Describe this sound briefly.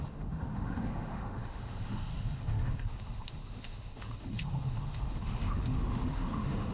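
Underwater sound from a diving camera.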